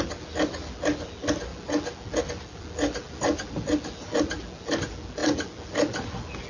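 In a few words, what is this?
scissors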